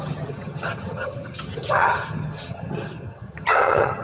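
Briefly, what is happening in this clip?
Dogs barking repeatedly.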